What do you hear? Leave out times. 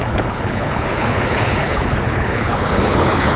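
Wind and rain at night.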